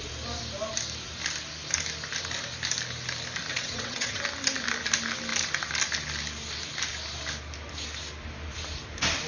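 Aerosol spray-paint can spraying in a close, steady hiss while filling in letters on a wall, breaking into short bursts with brief pauses near the end.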